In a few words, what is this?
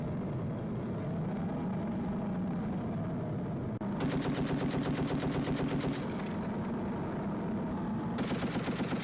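machine gun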